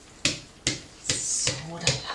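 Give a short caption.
Small handheld dough roller working the edge of yeast dough against the rim of a stoneware baking sheet.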